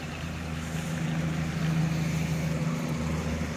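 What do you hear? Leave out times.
A steady low engine drone under outdoor noise.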